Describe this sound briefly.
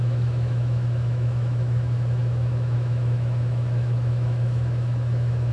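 A steady low hum with a faint hiss over it, unchanging in pitch and level.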